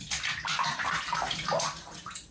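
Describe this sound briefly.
Water splashing in irregular bursts as a face is rinsed with hands at a sink, after washing with a shampoo bar.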